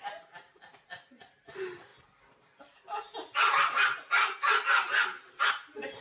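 People laughing in loud repeated bursts from about three and a half seconds in, along with a dog barking.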